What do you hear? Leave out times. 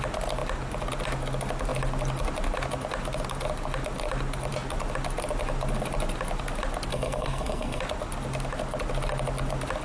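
Continuous typing on a NINJA87 Alu XO aluminium tenkeyless mechanical keyboard fitted with Healios v2 silent linear switches, lubed with 205g0 and TX-filmed, and hybrid stabilizers lubed with 205g0 and dielectric grease: a dense, unbroken run of key clicks.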